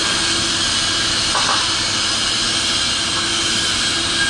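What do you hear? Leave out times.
Steady industrial workshop machinery noise: a continuous loud hiss over a low hum.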